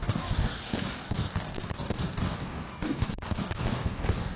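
Aerial fireworks display: a rapid barrage of shells bursting with sharp bangs, several a second, and a few faint whistles gliding in pitch among them.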